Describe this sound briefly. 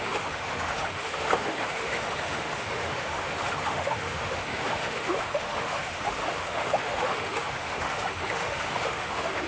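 Shallow stream babbling over rocks in a riffle.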